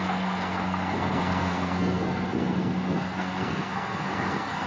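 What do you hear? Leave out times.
Kubota DC-70 rice combine harvester working in the field: its diesel engine running steadily under load with a deep hum, over the rattle and rush of the cutting and threshing machinery.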